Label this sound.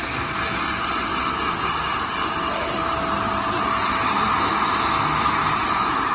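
hair dryer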